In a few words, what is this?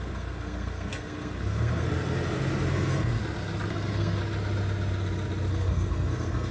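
truck engine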